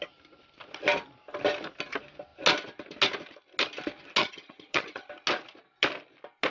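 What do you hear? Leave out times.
Repeated hammer blows on a cast aluminium street light, knocking off its plastic parts, with cracking and clinking.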